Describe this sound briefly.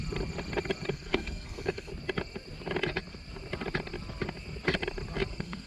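Footsteps walking down a dry dirt trail.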